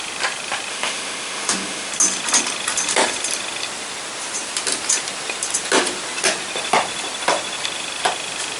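A domestic pigeon's beak pecking at a mineral grit pick stone: a series of sharp, irregular clicks at uneven intervals, some louder than others.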